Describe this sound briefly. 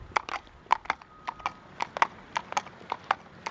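Thoroughbred gelding's hooves clip-clopping at a walk on asphalt, sharp hoof strikes in a steady rhythm.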